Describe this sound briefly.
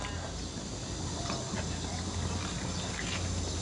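A yellow Jindo dog licking ice cream out of a small hand-held cup: faint, scattered wet tongue clicks and laps over a low steady hum.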